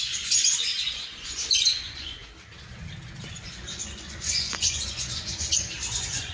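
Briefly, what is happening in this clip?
Lovebirds chirping in quick, high-pitched bursts, with short lulls.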